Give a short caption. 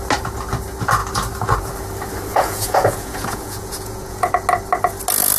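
A few scattered light clicks.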